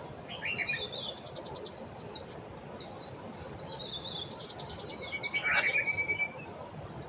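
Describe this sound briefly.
Small wild birds chirping and calling in a morning chorus, with a few short clear whistles among the chirps and a thin steady high tone underneath.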